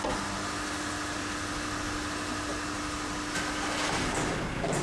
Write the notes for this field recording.
France, Auvergne, Gas station, car